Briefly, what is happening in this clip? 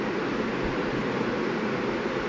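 A steady, even hiss of background noise.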